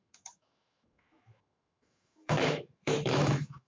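Two faint clicks, then two loud rustling bursts of about half a second each: handling noise from a wired earphone headset's inline microphone being touched and moved.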